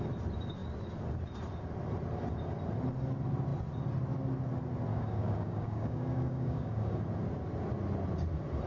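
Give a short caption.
Nova LFS city bus's Cummins ISL9 inline-six diesel and Allison B400R automatic transmission running under way, heard inside the passenger cabin as a steady drone with road noise.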